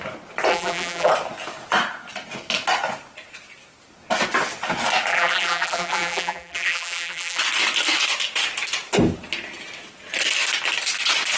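Hands handling a cardboard toy box and small plastic toy pieces on a wooden table: scattered clicks and taps at first, then bursts of crinkling packaging, with a soft thump just before the last stretch of crinkling.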